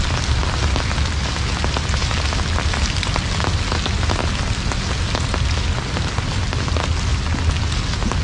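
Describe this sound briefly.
Steady crackling rustle of dry fallen leaves, with a low wind rumble on the microphone.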